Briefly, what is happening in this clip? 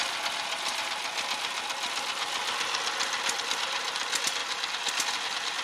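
S-195 single-cylinder horizontal diesel engine running steadily soon after a cold start, with a rapid, even clatter. It is blowing white smoke out of its crankcase breather and lacks power; the mechanic traces this to a torn main bearing and a worn, loose cylinder liner.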